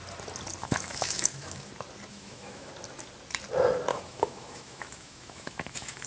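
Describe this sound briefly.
Close-miked eating of ramyeon noodles in seaweed soup: broth dripping as noodles are lifted with chopsticks, sharp clicks of chopsticks against the bowls, and a few short slurps.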